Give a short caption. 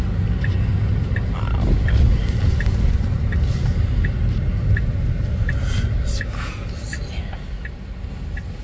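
Road and tyre rumble inside the cabin of a moving Tesla electric car, with no engine sound.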